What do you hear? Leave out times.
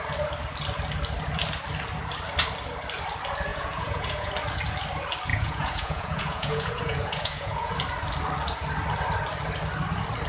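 Surmai (seer fish) slices shallow-frying in oil on a flat tawa: a faint steady sizzle with scattered small crackles.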